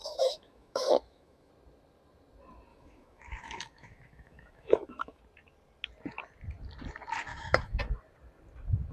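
Someone tasting a freshly made tamarind sauce: short mouth sounds and a few sharp clicks, in brief spells with quiet gaps between them.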